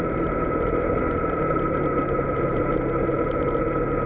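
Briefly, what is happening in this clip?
Polaris Sportsman 570 ATV's single-cylinder engine running steadily while riding over a rocky gravel road.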